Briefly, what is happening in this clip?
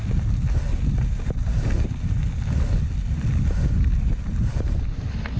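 Wind buffeting the bike-mounted camera's microphone as a mountain bike rolls along a gravel road, with a steady low rumble of tyres on the loose surface.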